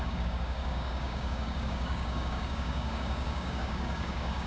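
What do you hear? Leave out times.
Heavy diesel earthmoving machine running steadily under load.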